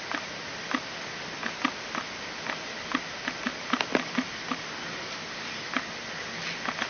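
Irregular light tapping, a tap or two a second, with a quick cluster of taps about three and a half seconds in, over a faint steady hiss.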